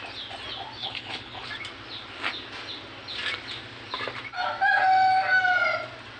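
A rooster crows once about four and a half seconds in, a single held call of roughly a second and a half. Before it come repeated short, high, falling bird chirps.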